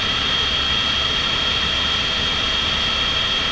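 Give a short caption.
Airbus H125 (AS350 Écureuil) helicopter in cruise heard from inside the cabin: a steady high turbine whine over a low, constant rumble from the rotor and engine.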